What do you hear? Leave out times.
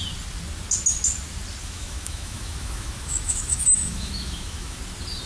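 Songbirds chirping and calling.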